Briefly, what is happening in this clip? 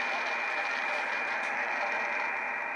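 Icom IC-S700 HF SSB transceiver receiving with no station coming through: its speaker gives a steady hiss of band noise and static.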